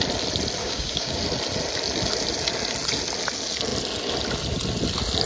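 Fish pieces deep-frying in hot oil in an aluminium pot, a steady sizzle, with a few faint clicks of a metal slotted spoon stirring them.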